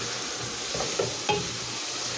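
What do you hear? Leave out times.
Chicken drumsticks sizzling in a pot while a spatula stirs them, scraping and knocking against the pot now and then.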